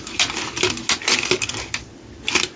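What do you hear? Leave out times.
Riveted copper finger plates and blades of a Freddy Krueger glove armature clicking and clinking in irregular light taps as the fingers are flexed.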